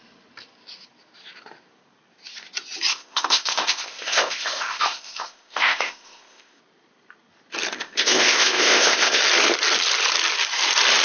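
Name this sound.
tissue paper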